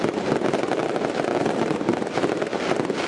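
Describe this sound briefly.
Aerial fireworks display with shells bursting in a dense, continuous barrage of bangs and crackling. A few brief hissing bursts stand out over the steady volley.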